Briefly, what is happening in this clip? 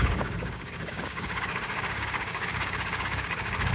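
Jeep engine running at idle with a rapid, steady knock, which the owner takes for a knocking bottom end.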